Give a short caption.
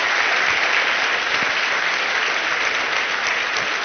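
Audience applauding: a steady wash of many hands clapping at the close of a talk.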